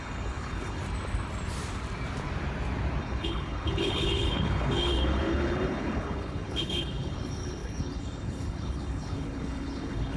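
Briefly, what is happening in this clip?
City street traffic noise.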